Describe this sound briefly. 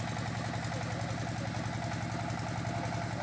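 Engine of an XY hydraulic core-drilling rig running steadily at an even speed.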